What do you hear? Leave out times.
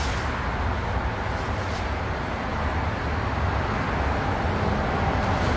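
Steady road traffic noise: a continuous low rumble with a broad hiss over it.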